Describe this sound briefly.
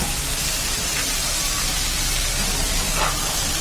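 Food frying in a pan, a steady sizzle with stirring and a few short clinks.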